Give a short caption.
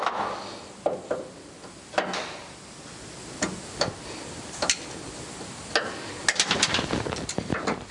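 Hand tools clicking, clanking and knocking against metal fittings and lines as the plumbing and wiring are stripped from a drag car's chassis. The knocks come at irregular intervals, with short scraping and rustling between them.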